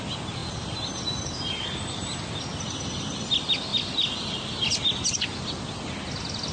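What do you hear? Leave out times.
Sparse high chirps and clicks.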